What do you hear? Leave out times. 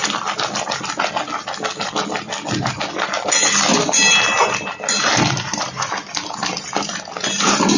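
Metal spatula scraping and stirring a thick leafy saag paste cooking in a metal kadai, with frequent clicks of the spatula against the pan.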